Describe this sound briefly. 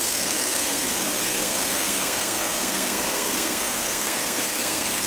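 Running 1250-ton cold chamber die casting machine: a steady hiss over a faint low hum.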